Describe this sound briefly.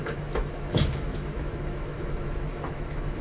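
Small screwdriver turning a tiny screw into a model car's chassis frame: a few faint, scattered ticks and clicks.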